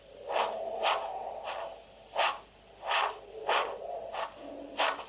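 Footsteps crunching in snow, about six steps at an uneven pace.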